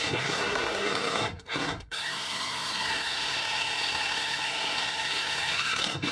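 Ridgid cordless driver's motor whining as it drives terminal screws into a bus bar. It runs in spells with short breaks, the longest a steady whine of several seconds whose pitch jumps up shortly before it stops.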